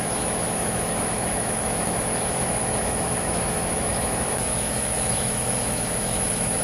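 Steady backyard ambience: a constant high-pitched insect drone over a low steady hum.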